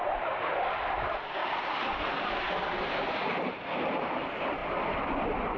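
Jet fighter flying overhead: a loud, steady jet roar with a brief dip about three and a half seconds in.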